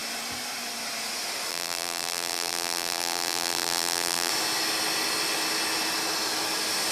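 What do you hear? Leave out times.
Stick vacuum running on carpet.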